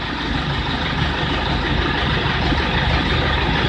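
Toyota Fortuner's turbo-diesel engine idling steadily with a low, even rumble.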